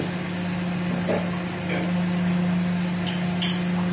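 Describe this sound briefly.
Sautéed garlic, onion, tomato and fish bagoong with water sizzling and bubbling in a pot as it is brought to a boil, with a few faint ticks and a steady low hum underneath.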